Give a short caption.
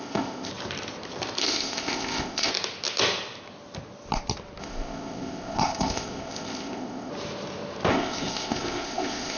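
Cardboard figure box being handled and its front flap opened: soft scrapes and rustles.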